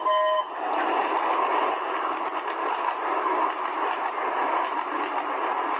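Steam locomotive whistle blowing twice in quick succession, followed by a steady rushing hiss of the running locomotive.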